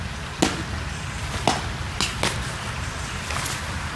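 Sharp pops of a softball smacking into a leather catcher's mitt and glove, four in about two seconds, the third lighter than the rest.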